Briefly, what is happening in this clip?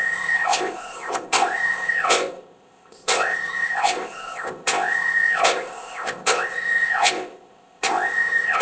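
Gantry carriage of an ELS 620 pack-coding unit shuttling its print head across the packs. Each move has a motor whine that ramps up in pitch, holds, and ramps down.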